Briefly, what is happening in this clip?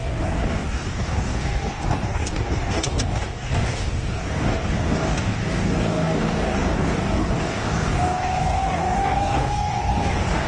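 Onboard sound of a racing go-kart's engine, its pitch climbing along the straights and falling away as the kart slows for corners, over a heavy low rumble.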